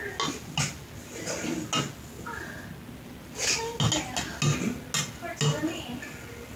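Spoon tapping and clinking against a clear cup of slime mix: a few separate light taps, then a quicker run of about five taps in the second half.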